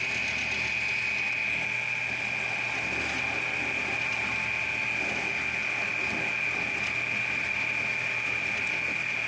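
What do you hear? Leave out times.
Bench spindle moulder (tupi) running with a drill chuck and bit, boring and cutting a mortise into a wooden rail: a steady high-pitched motor whine with the bit cutting the wood.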